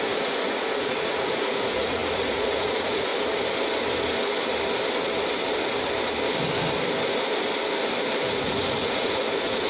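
30 W fiber laser marking machine running steadily while engraving a brass plate: an even mechanical hum with a hiss over it, a higher hiss coming in just after the start.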